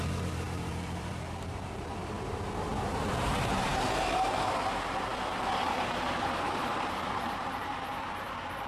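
Motor vehicle engine and road noise, swelling about three and a half seconds in and then easing off.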